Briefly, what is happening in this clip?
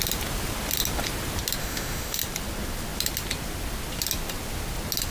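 Hand tap in a T-handle tap wrench being turned into a drilled-out broken stud in an air-cooled VW cylinder head, cutting out the stud's remains.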